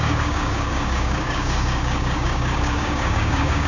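A trawler's inboard engine idling steadily while its rebuilt Paragon marine transmission is shifted into forward gear, its low note shifting slightly about half a second in.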